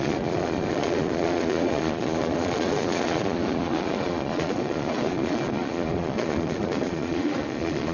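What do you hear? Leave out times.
Train of loaded flatcars rolling past close by: a steady rumble of steel wheels on rail with clickety-clack over the rail joints.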